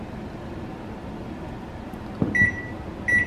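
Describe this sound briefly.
GE microwave's control panel beeping as buttons on its newly replaced touchpad are pressed.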